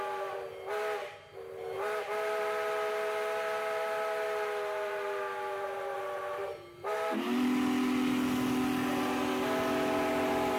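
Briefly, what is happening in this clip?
Union Pacific Big Boy 4014 steam locomotive rolling slowly, its bell ringing in a steady pulse.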